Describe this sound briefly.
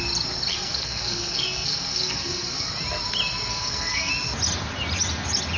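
Morning outdoor ambience of insects and birds.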